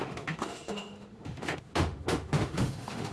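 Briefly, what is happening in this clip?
Office desk equipment and objects being knocked over, thrown and smashed.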